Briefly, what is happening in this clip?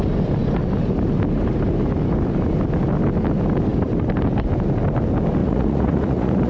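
Polaris RZR side-by-side driving steadily along a gravel road: engine running and tyres on gravel under heavy wind noise on the microphone.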